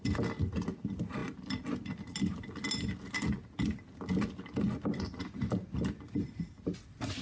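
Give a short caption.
Spatula stirring and scraping melting chocolate in a glass bowl.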